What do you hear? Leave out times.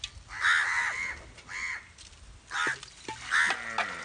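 Crows cawing several times, over water being poured from a clay pot into a metal basin and splashing as pieces of raw skipjack tuna are washed by hand.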